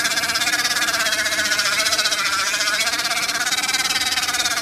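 Modified Zero 10X electric scooter doing a stationary burnout: the rear tyre spins against the pavement with a continuous squeal whose pitch wavers.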